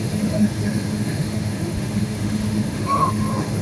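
Car driving along a highway: steady low road and engine rumble heard from inside the vehicle, with a brief voice about three seconds in.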